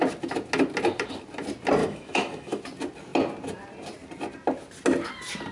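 Irregular clicks, knocks and scraping from plastic and metal parts being handled inside an open washer dryer, with sharper knocks about two and a half, three and a half and five seconds in.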